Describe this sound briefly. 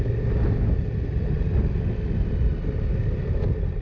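KTM 890 Adventure R's parallel-twin engine running while the motorcycle is ridden, its pitch rising and falling with the throttle, over steady wind and road noise. A few brief knocks come through along the way.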